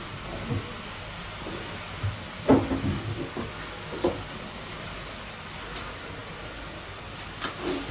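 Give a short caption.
Handling noise from fitting plastic water pipe and hose at floor level: scattered short knocks, taps and rustles, in a few busier clusters, over a steady hiss.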